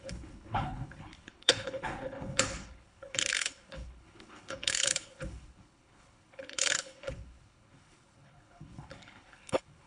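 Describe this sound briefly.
Ratchet wrench clicking as it tightens the mounting bolts of a Brembo brake caliper.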